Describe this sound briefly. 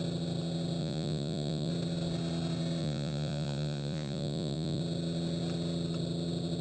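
Yamaha snowmobile engine idling at a steady, unchanging speed.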